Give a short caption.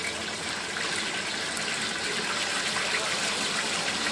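Stinky tofu deep-frying in a wok of hot oil.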